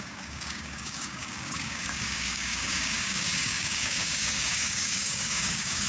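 Tractor pulling a cattle trailer drawing near: a low engine rumble under a rushing hiss that grows louder about two seconds in.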